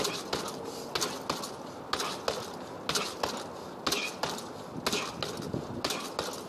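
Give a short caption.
Punches landing on a hanging heavy punching bag.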